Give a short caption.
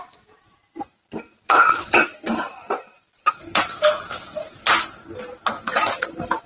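Fresh green chillies snapped and broken by hand, a series of short crisp crunching snaps, with the pieces falling into a stainless steel kadhai.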